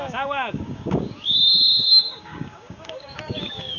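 Referee's whistle blown in one long, loud blast about a second in, with a second blast starting near the end: the whistle ending the first half. Shouting voices around it.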